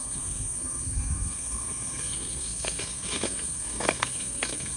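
Steady high-pitched insect chorus. A few sharp clicks and taps come irregularly in the second half.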